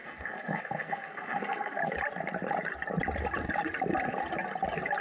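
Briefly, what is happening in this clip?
Scuba diver breathing through a regulator, heard through an underwater camera housing.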